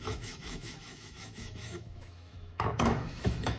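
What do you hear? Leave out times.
Flat file draw-filing the edge of an acrylic piece held in a vise.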